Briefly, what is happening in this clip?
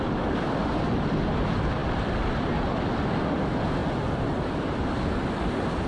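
Whitewater rapids of the South Fork Payette River at high water, about 3000 cfs, rushing and churning steadily around an inflatable raft.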